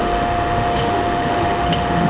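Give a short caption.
A steady whirring noise with a constant faint hum, like a fan or small motor running.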